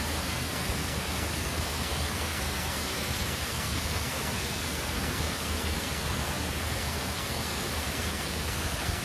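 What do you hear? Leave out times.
Steady, even rush of Tempesta Falls, a waterfall cascading down a rock chute.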